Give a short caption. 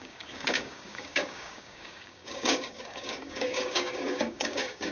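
Light metal knocks and clinks as the lid and packed parts of a homemade steel ammo-box wood stove are handled.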